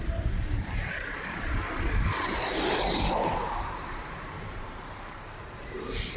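A car passing by on the road, its tyre and engine noise swelling and then fading, with wind buffeting the microphone.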